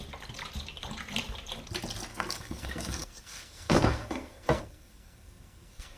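Cleaning vinegar pouring from a gallon plastic jug into a plastic tote, followed by the rusty steel cleaver being lowered into the liquid, with two louder knocks and splashes about three and a half and four and a half seconds in.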